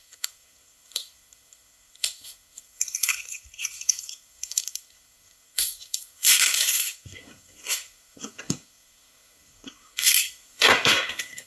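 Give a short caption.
Small metal parts of a pin-tumbler lock core clicking and clinking as the core is taken apart by hand, its brass plug pushed out with a follower rod. The light clicks are scattered throughout, with a few louder rattles among them.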